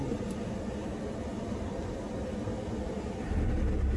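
Steady hiss of a pickup truck's climate-control fan blowing inside the cab, with the engine idling underneath. A low rumble swells near the end.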